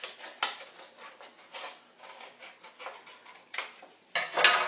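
Scissors cutting paper in a run of short, irregular snips, with a louder rustle of the paper about four and a half seconds in.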